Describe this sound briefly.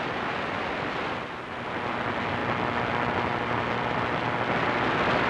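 AM radio receiver tuned to a distant station on 1490 kHz, giving a steady hiss of static with no programme audible.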